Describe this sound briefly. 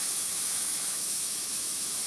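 Robotic MIG welding arc, a steady crackling hiss as the torch lays a bead on a steel frame.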